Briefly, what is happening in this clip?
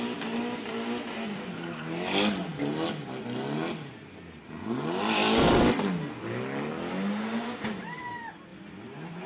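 Drift car's engine held at high revs while it spins donuts.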